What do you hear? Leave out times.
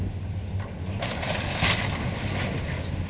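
Heavy demolition machine's engine running steadily while it tears down a building.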